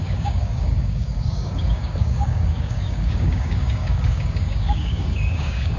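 Outdoor ambience: a constant low rumble under a steady high-pitched whine, with a bird repeating one short note about every two seconds and a few faint chirps.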